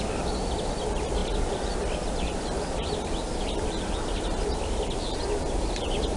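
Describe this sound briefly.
Wild birds calling: many short, high chirps and whistles over a steady low hum, with one louder, harsh burst late on.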